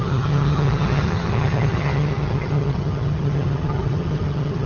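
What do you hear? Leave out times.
Steady machine running with a constant hum: an electric range target carrier bringing the paper target back up the lane, over the range's ventilation.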